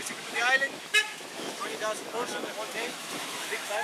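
Busy street traffic, with cars and a motor scooter passing, under the voices of people talking nearby; a short toot sounds about a second in.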